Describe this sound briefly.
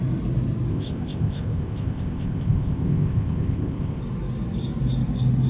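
Fine paintbrush dabbing and scratching black paint onto a small chrome model engine part.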